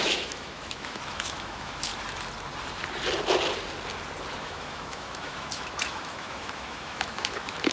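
Fish food pellets scattered onto a goldfish pond, pattering onto the water in two short rushes, one at the start and one about three seconds in, with faint scattered clicks between.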